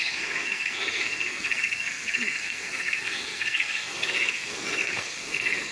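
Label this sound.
insects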